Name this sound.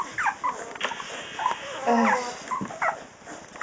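puppy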